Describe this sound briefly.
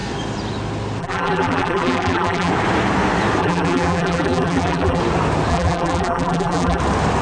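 Outdoor street ambience.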